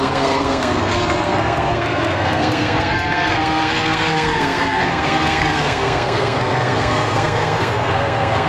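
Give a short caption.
Several MotoGP race motorcycles' engines at high revs, loud and continuous, their pitches rising and falling as they go through the gears.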